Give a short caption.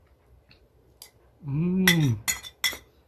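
A metal spoon and fork clinking and scraping against a plate, with a dozen or so short clinks.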